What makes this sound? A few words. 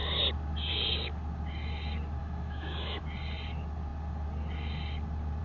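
barn owl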